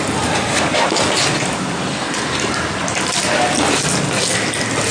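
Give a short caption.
Fingers mashing and mixing cooked rice with a mashed vegetable paste on a steel plate: soft wet squishing with scattered light clicks.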